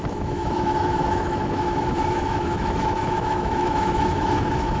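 Mercury outboard motor running at speed on a planing boat, a steady drone with a high whine over it, mixed with rushing wind and water.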